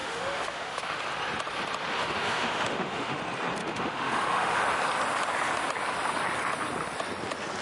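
Road traffic noise and wind on the microphone while riding a bicycle, a steady rushing that swells for a few seconds in the middle.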